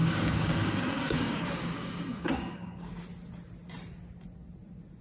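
Milling machine running with a steady hum and hiss, switched off with a sharp click about two seconds in. A few faint clicks follow in the quiet.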